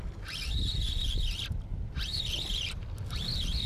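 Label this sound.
fishing reel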